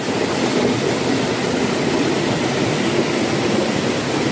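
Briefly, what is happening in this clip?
Small rocky stream running over stones: a steady rushing noise with no let-up.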